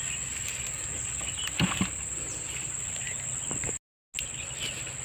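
Outdoor field ambience dominated by a steady, high-pitched drone of insects. Two short, sharp knocks come about one and a half seconds in, and the sound cuts out completely for a moment just past four seconds.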